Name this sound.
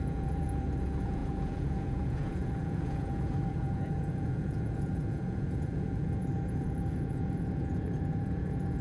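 jet engine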